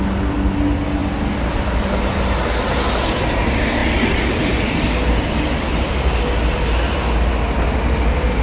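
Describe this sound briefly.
Heavy toll-road traffic: trucks and cars passing close by with a steady tyre and engine rumble, truck engines droning as they go past.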